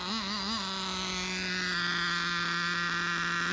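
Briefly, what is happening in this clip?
Small nitro glow engine of a turbocharged HSP RC car running at a high, steady screaming pitch.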